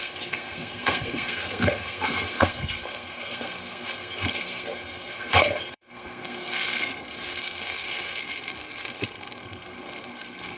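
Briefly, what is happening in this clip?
Scattered knocks and clatter of food and utensils being handled on a cutting board and table.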